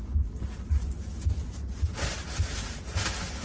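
Five soft, low thuds about half a second apart, then rustling of clothes and a plastic shopping bag as they are pushed into a suitcase, starting a little past halfway.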